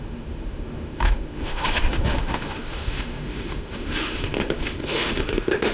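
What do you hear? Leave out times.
Pages of a hardcover picture book being handled and turned: irregular short paper rustles and small taps.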